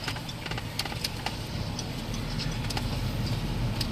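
Car moving off slowly, a steady low engine and road hum heard from inside the cabin, growing a little louder as it goes.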